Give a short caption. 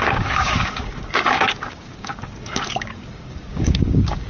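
Hands digging and scooping through wet mud and muddy water.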